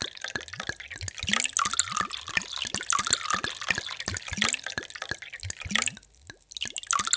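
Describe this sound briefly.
Water poured in a thin stream into a glass tumbler, splashing and bubbling steadily with many small rising plops.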